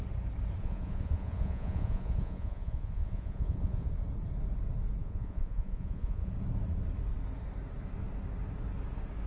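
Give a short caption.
Cabin sound of a 2018 Volvo XC90 D5 being driven at low road speed: a steady low rumble of its four-cylinder diesel engine and tyre noise, heard from inside the car.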